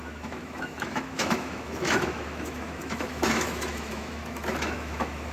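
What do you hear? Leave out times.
Excavator engine running.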